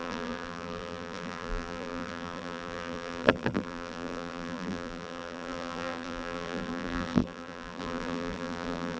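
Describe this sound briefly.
Honey bee colony humming steadily in an opened hive.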